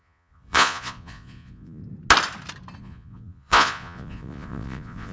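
Three .22 rimfire shots about a second and a half apart, each a sharp crack with a short tail after it.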